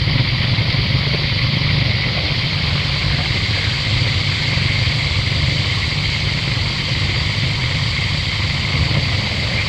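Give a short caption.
Steady outdoor background noise: a constant low rumble under an unbroken high-pitched hiss.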